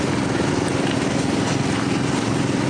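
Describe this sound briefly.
Small engine running steadily at idle, with a fast even pulsing and a steady low hum.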